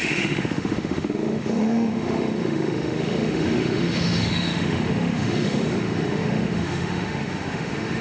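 Road traffic passing close by: motorcycles, cars and a jeepney going past with their engines running steadily.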